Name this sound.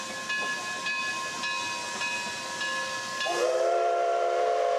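steam locomotive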